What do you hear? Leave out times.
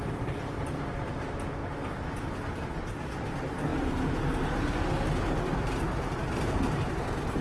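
Cab interior of a LAZ-695T trolleybus under way.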